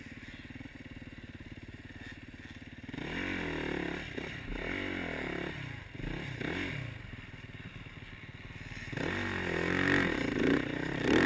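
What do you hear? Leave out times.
Yamaha YZ450F four-stroke dirt bike engine, heard from a helmet camera.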